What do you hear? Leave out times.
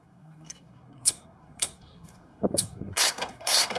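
Hand socket ratchet clicking and metal clinks as bolts are run in to fasten a transmission mounting bracket.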